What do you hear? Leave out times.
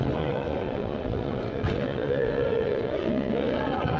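A football being kicked during play on an artificial-turf pitch, a few sharp thuds echoing in a large covered hall.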